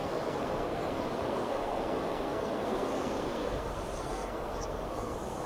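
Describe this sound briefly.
Steady rushing outdoor noise with no distinct events. It is louder.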